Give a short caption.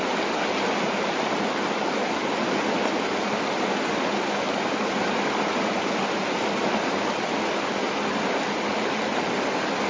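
A shallow stream rushing steadily over small rapids.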